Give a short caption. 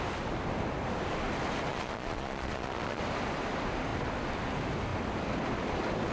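Rough surf: waves breaking and churning in a steady rush, with wind buffeting the microphone. One wave breaks louder late on.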